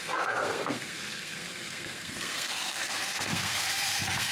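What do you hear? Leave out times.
Pork pieces sizzling in a hot oiled wok, stirred with a wooden spatula that knocks and scrapes against the pan.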